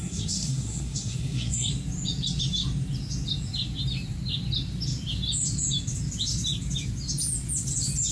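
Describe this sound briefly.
Small birds chirping in the background, many short calls throughout, over a steady low hum.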